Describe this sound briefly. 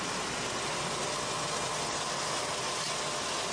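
Serra Alpina KE 90 band sawmill, driven by an 18.5 kW electric motor, cutting through a log with a steady sawing noise.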